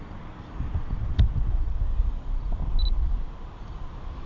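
Uneven low rumbling noise that swells for a couple of seconds, with a single sharp click about one and a half seconds in and a brief high blip near the end.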